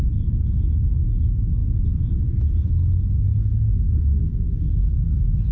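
A steady low rumble, with a single faint click about two and a half seconds in.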